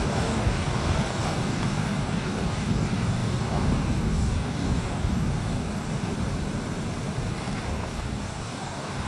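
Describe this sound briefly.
Sea surf washing over a shingle beach, a steady rush with a heavy low rumble of wind on the microphone.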